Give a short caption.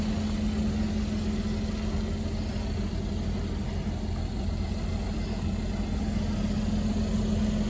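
Mercedes-Benz GLS 450's twin-turbo V6 idling with a steady hum, heard up close.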